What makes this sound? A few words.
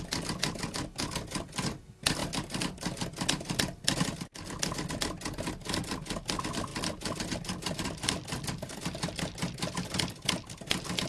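typewriter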